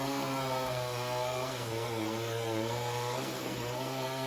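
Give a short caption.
Chainsaw running at high revs as it cuts into a tree trunk, its pitch sagging and recovering under load.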